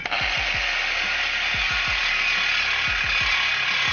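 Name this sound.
reciprocating saw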